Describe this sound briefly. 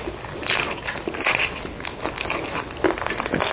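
Hard-boiled egg being peeled by hand at close range: the shell crackles and snaps off in small pieces, an irregular run of sharp clicks and crinkles.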